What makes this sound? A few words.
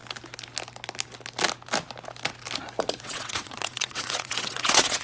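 foil pouch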